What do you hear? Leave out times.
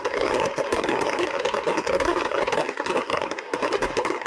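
Fireworks display at full barrage: many aerial shells bursting and crackling in rapid, overlapping succession, a dense unbroken run of bangs and crackle.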